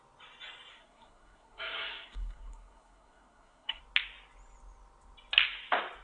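Snooker shot: sharp knocks of the cue tip on the cue ball and balls clicking against each other, several separate knocks in the second half, with a brief burst of noise about one and a half seconds in.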